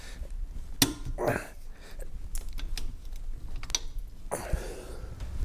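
Socket ratchet wrench turning the kickstand bolt into the dirt bike's frame: irregular clicks from the ratchet and small metal knocks as the bolt is worked in.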